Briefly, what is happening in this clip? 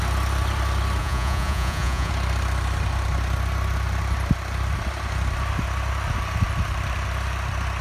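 Ghazi 480 tractor's diesel engine running steadily under load while driving a rotavator that hoes between cotton rows, with a steady whine above the engine note. The sound slowly fades as the tractor pulls away.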